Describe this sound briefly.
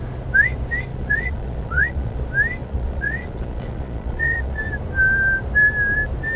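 A person whistling a tune inside a moving car: short held notes stepping up and down.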